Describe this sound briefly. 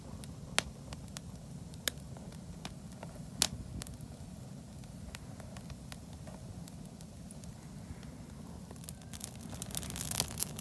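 Open wood fire of olive branches crackling, with many sharp pops and snaps over a steady low rush.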